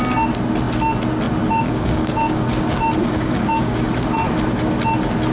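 Operating-room patient monitor sounding its pulse tone: a short high beep about every two-thirds of a second, keeping time with the patient's heartbeat, over a steady low equipment hum. Faint irregular scraping strokes come from a bone rasp filing down the bump of the nose.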